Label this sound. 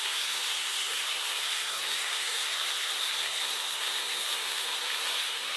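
band saw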